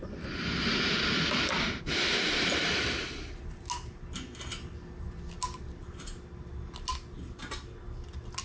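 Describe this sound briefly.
Small metal parts being handled: a hinge strip and blind hole spotters clicking and tapping.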